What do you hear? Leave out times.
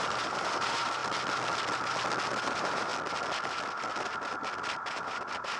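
Wind rushing over the microphone of a camera on a moving Honda VFR800 VTEC motorcycle, with the bike's V4 engine faint underneath and a steady high whine.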